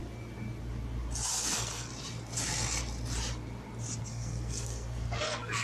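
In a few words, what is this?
rustling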